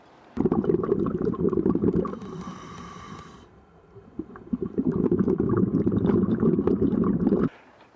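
Scuba regulator exhaust bubbles rumbling and gurgling past an underwater camera in two long bursts, with a brief thin hiss between them as a breath is drawn through the regulator. The sound starts and stops abruptly.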